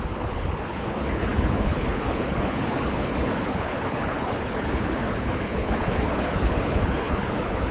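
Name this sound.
waves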